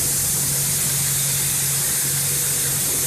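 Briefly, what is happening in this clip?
PE plastic recycling machine running steadily: a constant machine hum with a strong, even hiss as plastic granules are blown through a stainless pipe into the feed hopper.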